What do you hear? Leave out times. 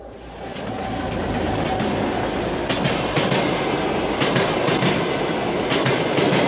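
Small birds chirping and singing.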